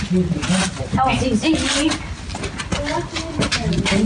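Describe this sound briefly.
Indistinct voices of people talking, quieter than nearby speech, with scattered short taps and scuffs.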